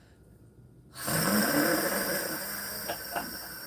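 A woman's long, loud, breathy sigh that starts suddenly about a second in with a short voiced rise and trails off slowly, with two faint clicks near the end.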